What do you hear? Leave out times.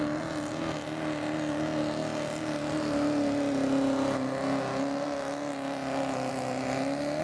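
Diesel pickup truck engines at full throttle pulling a weight-transfer sled, a steady high-revving note.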